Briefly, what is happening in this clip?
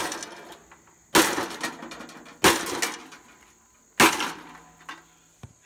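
Sledgehammer blows on the metal frame of an old grill.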